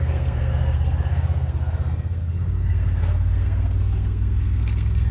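Can-Am Defender side-by-side's engine running steadily while driving slowly, heard from inside the cab and getting slightly louder.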